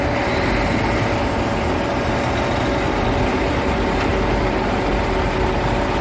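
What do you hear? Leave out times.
Scania P truck's diesel engine idling steadily while its hydraulic loader crane is worked, with a steady whine over the engine.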